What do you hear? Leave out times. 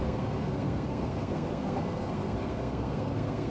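Steady engine drone and road noise inside a moving 2010 Orion VII NG city bus.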